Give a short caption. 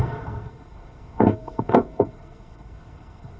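Hammer blows on a long steel shaft set in a two-stroke chainsaw engine: sharp metal-on-metal strikes, each with a short ring.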